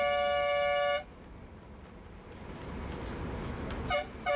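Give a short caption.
A bus horn sounding in loud multi-tone blasts: one short blast.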